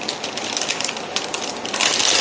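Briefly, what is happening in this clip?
Packaging crinkling and rustling as hands handle jewellery pieces.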